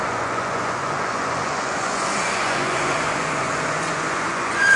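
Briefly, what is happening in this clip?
Steady hum of road traffic with a faint low engine drone.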